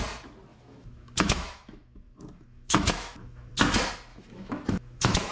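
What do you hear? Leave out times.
Pneumatic brad nailer firing nails into wood.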